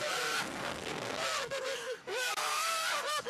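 Two men on a reverse-bungee ride yelling and laughing in wavering, drawn-out cries, with a quick run of short laugh-like yelps near the end, over a steady rush of wind across the microphone.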